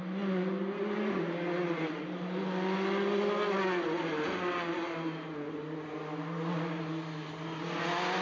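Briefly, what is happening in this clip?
Hyundai i20 rally car's turbocharged 1.6-litre four-cylinder engine driven hard, revving up and down through the gears. Its pitch rises and falls repeatedly, with short dips as the driver lifts off.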